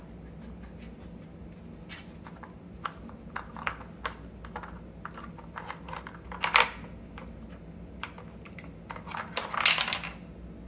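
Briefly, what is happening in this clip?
Plastic dog treat-puzzle toy clicking and clacking irregularly as a Scottish terrier noses its hinged lids and bone-shaped sliders.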